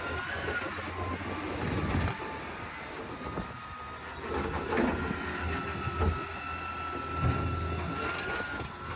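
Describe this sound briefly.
Side-loading garbage truck running as its hydraulic arm lifts and tips green-waste wheelie bins.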